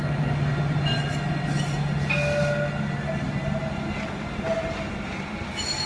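Alstom Citadis tram running along its track and pulling away, with a steady low hum from its drive. A few short high tones sound over the hum.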